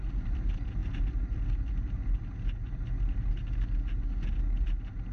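Car engine running with road noise while cruising, picked up by a hood-mounted camera, with irregular wind buffeting on the microphone.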